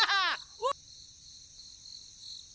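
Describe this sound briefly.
Steady high chirring of crickets throughout.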